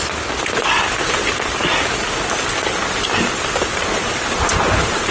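A person eating with his fingers, chewing and smacking his lips: irregular small wet clicks over a steady outdoor hiss.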